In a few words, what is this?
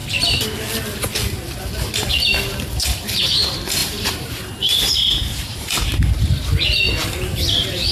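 bird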